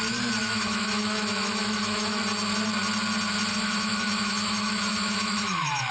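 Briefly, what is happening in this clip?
Brushless motors and propellers of a multirotor drone heard from its onboard GoPro: a loud, steady buzzing whine.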